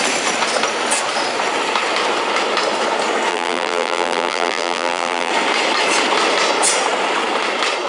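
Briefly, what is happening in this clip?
Class 56 diesel locomotive.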